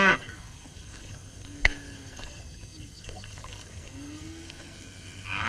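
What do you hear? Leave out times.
Water buffalo lowing.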